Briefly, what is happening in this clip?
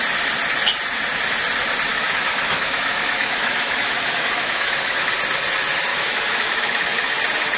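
Band sawmill running steadily with its blade spinning free, not yet in the log: a constant machine noise with a strong high band.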